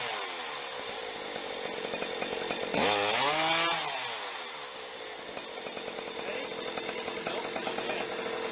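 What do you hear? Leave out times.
Farmertec G395XP 94cc two-stroke chainsaw with a tuned expansion-pipe exhaust, running on the dyno.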